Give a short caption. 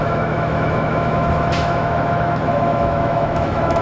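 Inside a 2002 Neoplan AN440LF transit bus under way: its Cummins ISL straight-six diesel and Allison B400R automatic transmission running, with a steady low rumble and several faint whining tones that drift slowly up and down in pitch. Frequent sharp rattles and knocks from the body and fittings sound over it.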